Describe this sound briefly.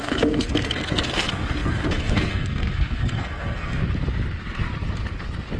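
Mountain bike riding fast down a dry dirt trail: tyres rumbling over the dirt, with frequent clicks and rattles from the bike over bumps, under heavy wind buffeting on the microphone.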